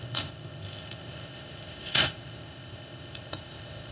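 Three sharp clicks of small tools and plastic laptop parts being handled during disassembly, the loudest about two seconds in, over a faint steady hum.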